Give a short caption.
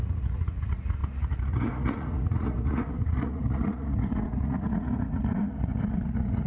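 Stock car race engine running loud and steady at a lumpy idle.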